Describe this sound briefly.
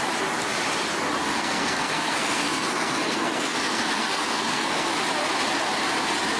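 Steady running noise of a standing diesel passenger train at the platform.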